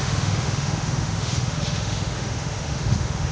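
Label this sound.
vehicle engine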